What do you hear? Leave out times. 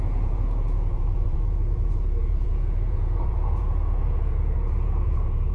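Bus engine and road noise heard from inside the moving bus: a steady low rumble.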